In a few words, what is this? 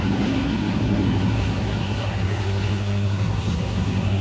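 ice resurfacer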